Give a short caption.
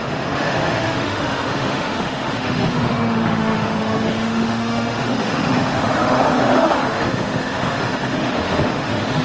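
Kymco MXU 300 quad's single-cylinder four-stroke engine under way, its note swelling up and dropping back several times as the throttle opens and closes, over wind and road noise.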